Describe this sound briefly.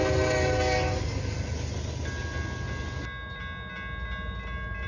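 Freight diesel locomotive air horns.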